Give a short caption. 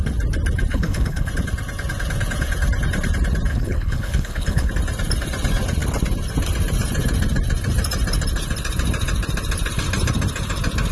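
Mahindra Yuvraj 215 tractor's single-cylinder diesel engine running steadily with a fast, even beat.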